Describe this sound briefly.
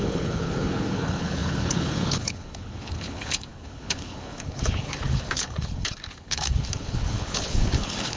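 A wrench and metal engine parts clinking as a bolt is worked on under a car's hood.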